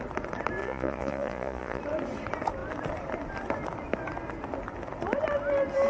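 Indistinct voices of several people talking outdoors, with scattered short clicks.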